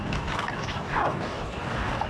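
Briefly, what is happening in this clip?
American alligator hatchlings calling.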